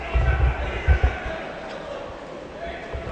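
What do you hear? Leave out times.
Indistinct voices calling out in a large hall during a judo bout.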